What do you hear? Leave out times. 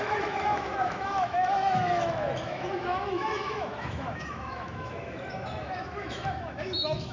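Spectators and players shouting and yelling in a gym during basketball play, with a few thuds of a basketball bouncing on the hardwood floor.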